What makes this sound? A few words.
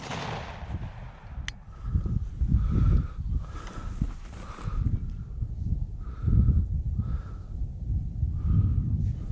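shotgun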